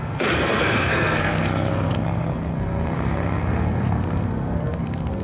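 A person plunging into lake water after a backflip off a pier: one loud splash about half a second in, its spray hissing away over the next second or so. A steady low hum runs underneath.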